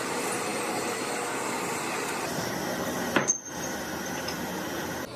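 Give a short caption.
Pillar drill press running and cutting into steel bar stock for truck kingpins, a steady machine noise.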